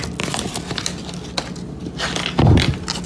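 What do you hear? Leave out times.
Crinkly packaging being handled and torn, a run of crackling and rustling.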